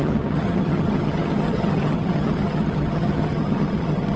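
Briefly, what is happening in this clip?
A drone's motors and propellers buzzing steadily in flight.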